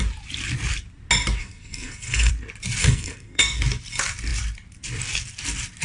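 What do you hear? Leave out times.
Close-miked eating of frosted corn flakes in milk: a metal spoon clinks and scrapes against a glass bowl, mixed with crunchy chewing. It comes in two long stretches with a quieter spell between them.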